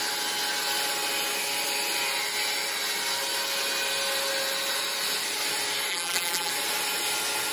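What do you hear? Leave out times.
Dust collector running steadily while a Baileigh WBS-14 14-inch bandsaw rips a thin strip from a board of hard maple. The steady noise is mostly the dust collector; the bandsaw itself is very quiet.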